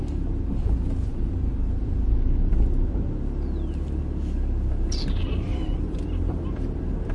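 Steady low rumble of a car's engine and road noise heard inside the cabin while driving, with a few faint clicks and a short hiss a little past halfway.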